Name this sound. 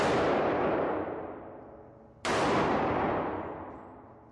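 gunshot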